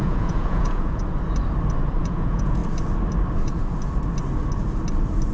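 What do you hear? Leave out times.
A car driving steadily along a street, heard from inside the cabin: a constant low rumble of road and engine noise.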